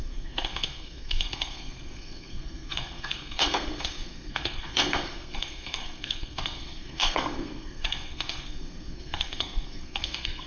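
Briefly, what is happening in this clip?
Computer keyboard and mouse clicking irregularly, with a few louder clicks among softer ones.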